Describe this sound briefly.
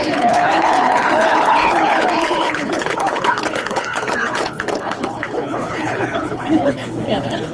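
Spectators talking over one another, unintelligible crowd chatter.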